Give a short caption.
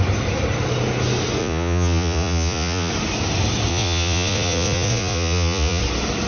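Steady rumbling noise of a spinning amusement ride in motion.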